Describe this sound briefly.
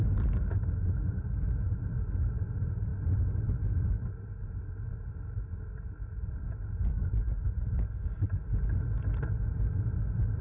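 Steady wind rush and rumble on the microphone of a camera moving along a road.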